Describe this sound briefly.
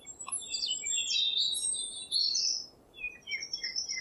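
Small songbirds singing.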